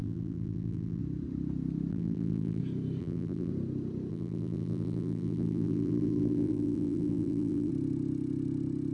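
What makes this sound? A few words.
car engine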